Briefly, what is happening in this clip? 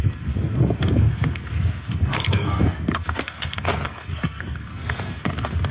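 Trekking-pole tips and boots clicking and scraping on rock in irregular sharp knocks.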